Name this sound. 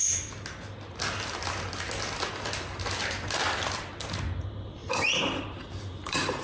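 monkey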